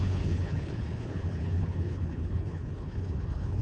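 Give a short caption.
Street ambience: a steady low rumble of traffic.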